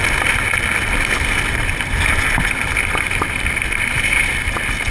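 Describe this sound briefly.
Wind on a chest-mounted camera's microphone and the steady rumble and rattle of a downhill mountain bike running over a rough trail, with a few sharp knocks.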